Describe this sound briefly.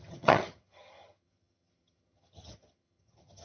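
Kitchen knife chopping a head of white cabbage into shreds on a wooden cutting board.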